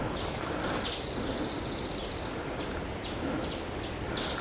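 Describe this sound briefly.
Forest ambience: small birds chirping in the trees over a steady high-pitched background hiss.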